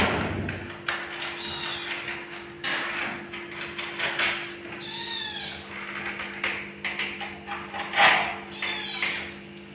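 Kitten mewing, several short rising-and-falling meows, amid knocks and scuffs. The loudest are a thump right at the start and a sharp sound about eight seconds in. A steady low hum runs underneath.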